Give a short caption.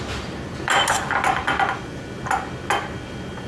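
Clinks and knocks of a stainless steel pour pitcher and glass candle jars with metal wick bars being set down and shifted on a tiled countertop.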